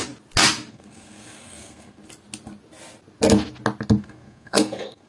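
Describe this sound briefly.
Leatherworking hand tools knocking and clacking on a workbench.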